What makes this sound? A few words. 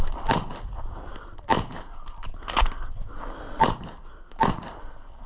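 handgun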